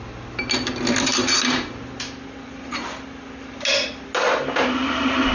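Metal parts clinking and clicking as they are handled on the mill head, then a few separate sharp clicks. About four seconds in, the DMM DYN4 AC servo spindle motor starts running with a steady hum.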